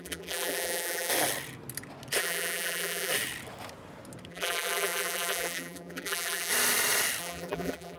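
Power tool running in four short bursts of about a second each, backing out the fasteners that hold the cover on a 6.5L diesel engine, with small clicks between the bursts.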